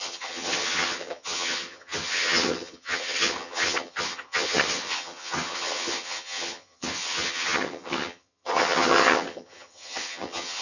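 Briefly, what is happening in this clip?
Short, irregular scraping and rubbing as wood chips and rubble are swept across the floor.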